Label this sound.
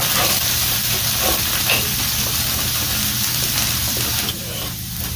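sizzling meat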